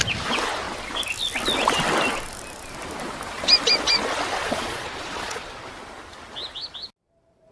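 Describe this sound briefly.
Small birds chirping in short quick clusters over a steady rushing noise, as in outdoor ambience.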